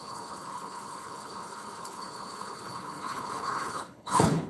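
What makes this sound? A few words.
cordless drill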